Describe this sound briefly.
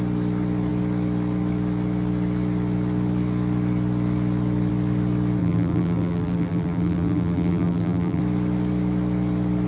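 Steady electrical hum over a low hiss, slowly growing a little louder; no stirring, scraping or other kitchen sounds stand out.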